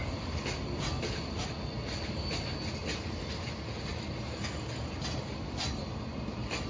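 Container-laden freight wagons (Koki 107 flat cars) of a JR Freight container train rolling past: a steady low rumble of wheels on rail, with irregular sharp clicks from the wheels on the track.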